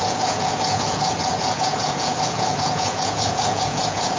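Steady background noise picked up by the lecturer's computer microphone: a faint constant whine and low hum with a rapid, even ticking about five times a second.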